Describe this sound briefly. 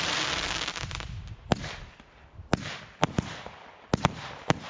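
Standard Fireworks Poseidon 90-shot firework cake firing. It opens with a rapid volley of shots and a spell of crackling.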